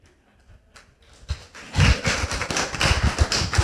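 A room of people applauding, starting about one and a half seconds in and quickly building to a dense, steady clapping.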